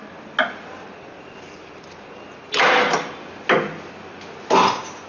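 Pry bar working a rust-seized starter motor loose from a Ford Crown Victoria's transmission: a light click about half a second in, then three sharp metal knocks and scrapes about a second apart, the first the longest.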